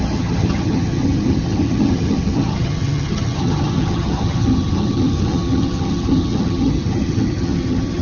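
Large-format MINGDA 3D printer running a print. Its stepper motors whine in tones that shift as the print head moves, over the steady whir of its cooling fans.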